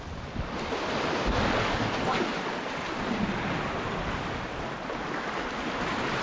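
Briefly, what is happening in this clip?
Sea waves washing and breaking against the boulders of a rock breakwall, with wind buffeting the microphone.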